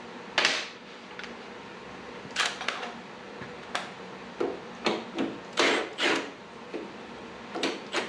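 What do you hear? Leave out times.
Workshop tool clatter: irregular sharp metallic clicks and clanks of sockets and a cordless impact wrench being handled while the rear shock mounts of a motorcycle are unbolted.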